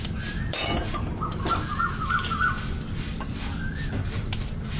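A single sharp metallic clank about a second in, a metal spatula knocking against the metal kadai, followed by a few lighter taps. Faint bird chirps are heard in the background.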